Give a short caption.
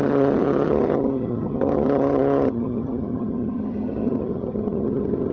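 Yamaha YZF-R1's crossplane inline-four through an Arrow Pro race exhaust, ridden at low speed in traffic.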